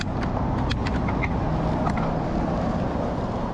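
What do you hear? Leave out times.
Bicycle being ridden: a steady rumble with scattered sharp clicks and rattles throughout.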